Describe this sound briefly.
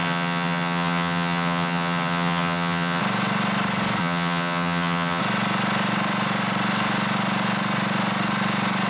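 The small gasoline engine of an Airlessco SureStripe 3650 airless line striper running steadily at an even speed.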